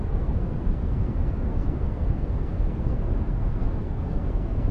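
Steady rushing noise, heaviest in the low end, with no breaks or changes in level; a few faint short high chirps sit on top of it.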